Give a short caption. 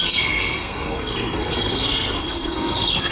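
Several small songbirds singing and chirping over one another, with short quick whistles and chirps throughout, over a steady low background rumble.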